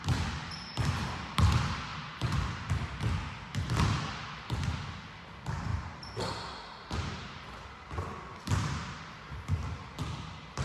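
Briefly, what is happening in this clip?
Basketball dribbling on a hardwood gym floor: a steady run of bounces throughout.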